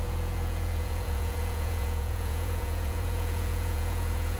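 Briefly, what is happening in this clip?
2005 R53 Mini Cooper S supercharged 1.6-litre four-cylinder idling steadily, the revs having just settled after starting. It runs smoothly with no exhaust blowing, on its newly fitted supercharger bypass valve and catalytic converter.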